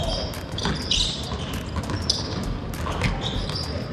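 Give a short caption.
Basketball dribbled on a gym's hardwood floor: a run of sharp, uneven bounces as the ball handler works against a defender.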